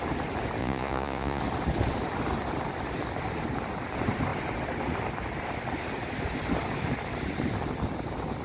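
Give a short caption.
Wind buffeting the microphone in uneven gusts over the steady wash of sea surf on a beach.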